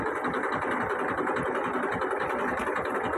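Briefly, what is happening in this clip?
Tractor's diesel engine running steadily.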